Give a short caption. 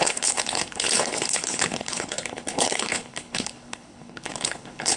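Thin clear plastic packaging bag crinkling and rustling in the hands as a squishy toy is unwrapped.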